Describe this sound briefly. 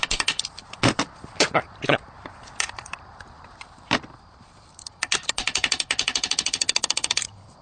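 Ratchet wrench clicking in several quick runs while working a part loose on an outboard lower unit.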